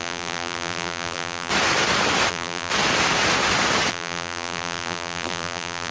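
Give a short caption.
Strings of firecrackers going off on the pavement in a dense, unbroken crackle of rapid bangs.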